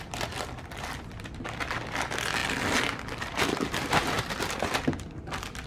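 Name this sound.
plastic packaging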